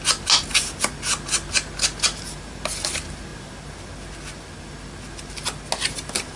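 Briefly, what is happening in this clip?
Foam ink blending tool dabbed and rubbed along the edge of a paper tag to ink it.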